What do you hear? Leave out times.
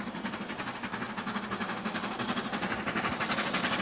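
BR Standard Class 5MT two-cylinder steam locomotive working hard with a train, its rapid exhaust beats and hiss growing steadily louder as it approaches.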